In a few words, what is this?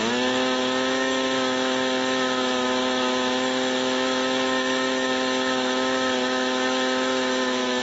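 model engine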